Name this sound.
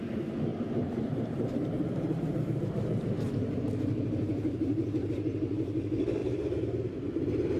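tank engine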